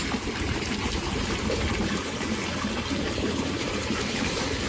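Steady splashing and trickling of water at a pond's edge.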